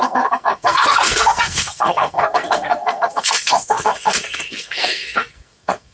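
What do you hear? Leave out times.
Several chickens clucking in a quick jumble of short calls, with wing flapping, as hens squabble among themselves.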